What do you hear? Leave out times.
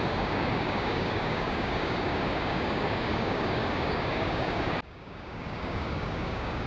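Steady rush of falling water from a waterfall and stream.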